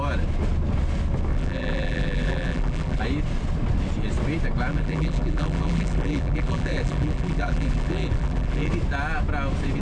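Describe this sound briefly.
Steady in-cab drone of a Mercedes-Benz Atego 3030 truck driving at highway speed on a wet road, engine and tyre noise running together without a break.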